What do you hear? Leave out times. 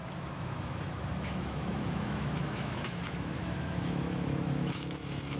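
Stick (arc) welding on steel: the arc crackles and sizzles in a series of short bursts as welds are struck, over a steady low hum.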